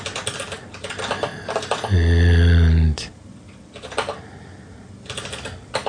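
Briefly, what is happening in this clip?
Typing on a computer keyboard.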